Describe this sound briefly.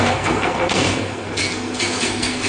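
Light kitchen handling sounds: a few short knocks and clatters.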